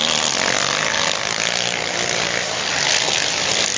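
Engines of motocross sidecar outfits running on the track, a steady drone.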